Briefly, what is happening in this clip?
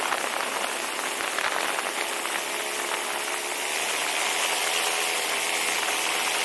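Vittorazi Moster 185 single-cylinder two-stroke paramotor engine and propeller running steadily in flight, with wind buffeting the microphone now and then.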